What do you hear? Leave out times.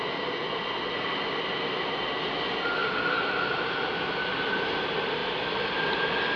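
Metro train heard from inside the carriage while it stands at a station platform: a steady rushing hum of the train's equipment with faint whines that rise slowly in pitch, the whole growing gradually louder.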